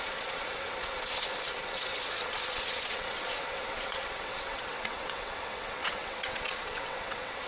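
CO2 laser marking machine marking a plastic box: a rapid, dense crackling for about three seconds as the beam scans the text, over a low steady machine hum, followed by a few separate sharp clicks.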